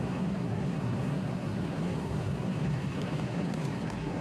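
A fully engulfed semi-truck fire burning: a steady rushing noise with a low hum underneath, and a few sharp crackles near the end.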